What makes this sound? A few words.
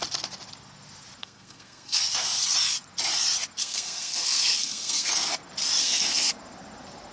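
aerosol spray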